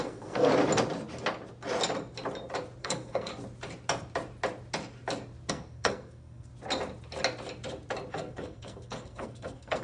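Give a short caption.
Hand ratchet clicking in irregular runs, with metal clinks and knocks, as a bearing puller clamped on a CVT secondary pulley shaft is worked to draw the bearing off.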